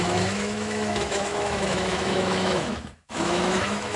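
Bosch hand-held immersion blender, about 10 to 15 years old, buzzing steadily as it purées vegetable soup in a stainless pot. It stops for a moment about three seconds in and starts again.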